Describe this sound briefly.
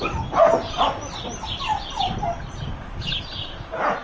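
Kennelled dogs barking and yelping: a busy run of short, high yelps and yips.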